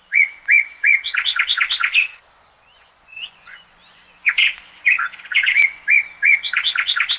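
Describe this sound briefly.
A bird singing.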